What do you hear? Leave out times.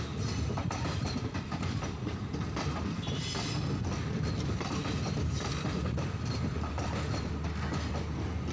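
Garib Rath AC sleeper coaches rolling past at close range, their wheels clattering over the rail joints in a steady clickety-clack.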